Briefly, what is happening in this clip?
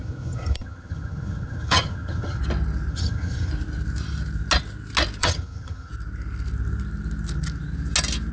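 Dishes and food being handled on a camp table: scattered sharp clinks and taps of a stainless steel plate, a glass jar and eggs being set down and picked up.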